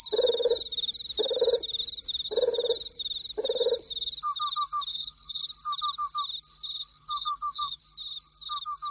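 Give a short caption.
Night chorus of crickets trilling steadily.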